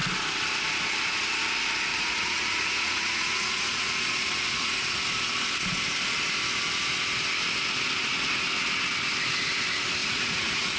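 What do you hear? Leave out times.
Rental go-kart engine running hard, its pitch rising and falling as the kart speeds up and slows through corners, over steady rushing noise.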